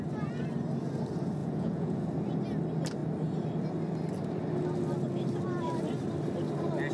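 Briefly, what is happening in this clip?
Airliner cabin noise during the landing rollout: steady engine and airflow noise with several drifting engine tones as the aircraft slows on the runway.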